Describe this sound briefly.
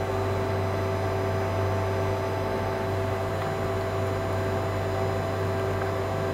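Steady electrical mains hum with a few faint, unchanging higher tones over it: room tone with nothing else happening.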